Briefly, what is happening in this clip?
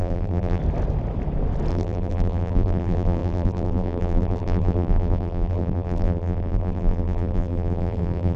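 Motorbike ride: a steady low rumble of wind buffeting the microphone mixed with engine and traffic noise.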